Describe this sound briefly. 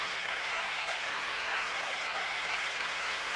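Audience applauding steadily, with a faint steady low hum underneath.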